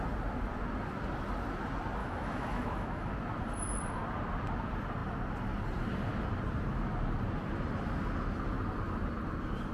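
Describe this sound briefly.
Steady road traffic on a city street, with cars passing.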